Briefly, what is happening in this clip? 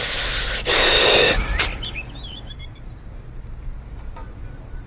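Small birds chirping intermittently in the background.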